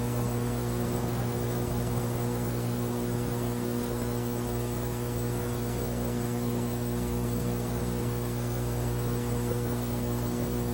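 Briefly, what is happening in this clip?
Steady electrical mains hum with a faint hiss from an old videotape recording, with no track sound from the horses or the starting car.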